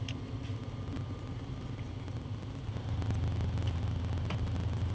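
A steady low hum that gets a little louder about three seconds in, with a few faint clicks and taps over it.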